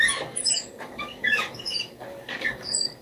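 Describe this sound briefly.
A child keeping a homemade beat.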